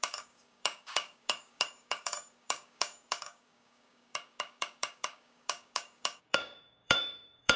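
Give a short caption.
Hand hammer striking a red-hot wrought-iron san mai knife blade on an anvil.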